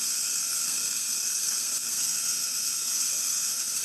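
Steady, loud, high-pitched hiss of dental equipment running during a laser gingivectomy, like suction or air flow at the chair.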